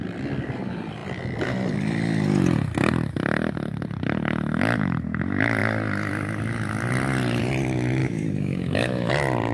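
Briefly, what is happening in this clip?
Motocross dirt bike engines revving up and down again and again as the bikes ride the track, the pitch rising with each burst of throttle and falling as they ease off.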